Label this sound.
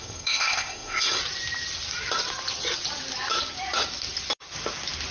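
stir-frying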